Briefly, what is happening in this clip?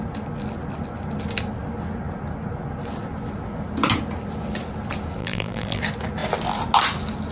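Steady low room hum with a few scattered small clicks and knocks.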